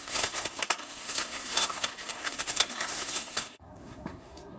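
Clear plastic wrap crinkling and rustling as it is pulled off a portable gas grill, stopping abruptly about three and a half seconds in.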